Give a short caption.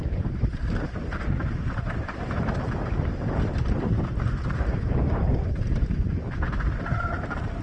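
Wind buffeting the microphone on a mountain-bike ride, with frequent knocks and rattles throughout.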